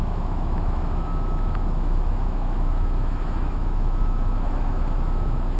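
Steady low rumbling background noise with no distinct events, and a faint thin high tone heard now and then.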